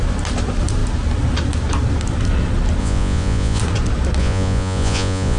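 Wood fire in a fire pit crackling, with scattered sharp pops at irregular intervals over a low, steady rumble.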